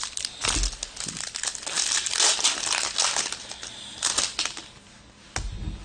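Wrapper of a Panini Phoenix Football trading-card pack crinkling and tearing as it is handled and opened by hand, in a run of crackly rustles. Two dull knocks, near the start and near the end.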